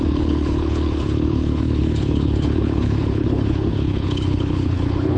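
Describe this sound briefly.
A vehicle's engine running steadily under load, its pitch shifting a few times, with constant clattering and rattling from driving over a rough, bumpy road.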